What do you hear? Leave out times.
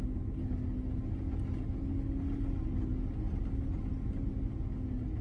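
Cabin noise of a Boeing 767-300ER on its landing rollout, spoilers raised: a steady low rumble of wheels and rushing air with an engine hum that wavers slightly in pitch.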